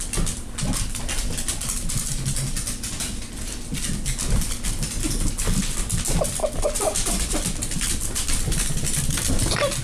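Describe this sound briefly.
A dachshund and a beagle mix playing together: claws skittering and scrabbling on a hardwood floor in many quick clicks.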